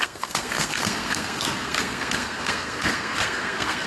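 Hockey skates scraping on the ice as the player pushes off, with a run of sharp clicks from the stick blade and puck. The scraping hiss builds toward the end.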